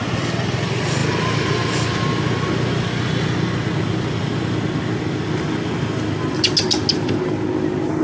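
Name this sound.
ambient noise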